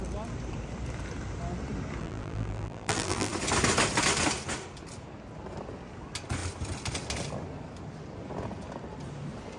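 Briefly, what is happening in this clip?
A metal luggage trolley loaded with suitcases rolls across a hard terminal floor with a low rumble.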